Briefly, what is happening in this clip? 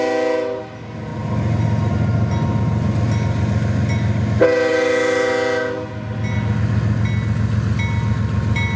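CSX freight train's diesel locomotives passing close by, the air horn sounding three blasts, long, short and long, over the steady drone of the engines.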